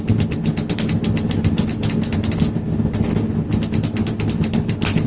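Rapid, even ticking, about eight clicks a second, with a short pause about two and a half seconds in. It comes from a bare coil in a rebuildable vape atomizer being dry-fired until it glows.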